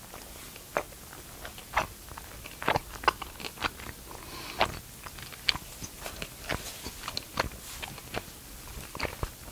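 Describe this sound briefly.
A person biting and chewing pan-fried dumplings coated in a sticky sweet-spicy glaze, close to the microphone: a stream of irregular crunchy, sticky clicks.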